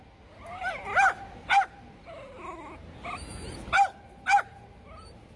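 A dog barking in short, sharp barks that rise and fall in pitch, coming in pairs about half a second apart: one at the start, two a little over half a second in, and two more about three and a half seconds in.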